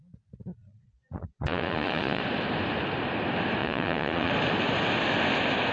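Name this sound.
debris flow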